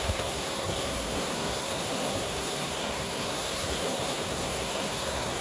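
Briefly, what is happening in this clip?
Gyojataki Falls: water rushing over volcanic rock in a steady, even roar.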